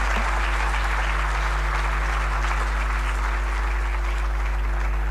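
A large audience applauding: dense, even clapping that holds steady throughout, with a faint low electrical hum underneath.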